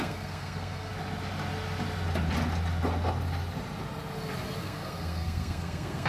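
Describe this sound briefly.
Cat 325BL excavator's diesel engine running under load as it digs and swings, its low hum swelling and easing, with a whining tone that drifts up and down in pitch. Sharp knocks and clanks of the bucket and its load of rock and mud come now and then.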